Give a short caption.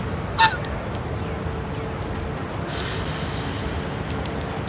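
Domestic geese giving short honks at irregular intervals, a few at a time, over a steady background hiss.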